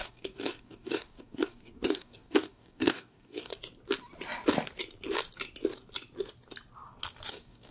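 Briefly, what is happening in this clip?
Close-miked crunching bites and chewing of crispy fried chicken and fried cheese balls, in a dense, irregular run of crackly crunches.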